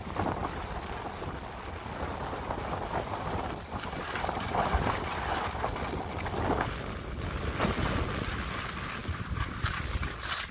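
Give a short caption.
Wind rushing over the microphone of a skier moving downhill, with skis hissing and scraping on groomed spring snow through the turns.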